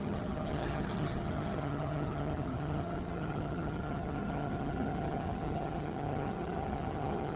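Interior ride sound of a New Flyer C40LFR bus with a Cummins Westport ISL-G natural-gas engine: a steady low rumble with a drivetrain whine that rises slowly in pitch as the bus gains speed. Brief clatters about a second in and again near the end.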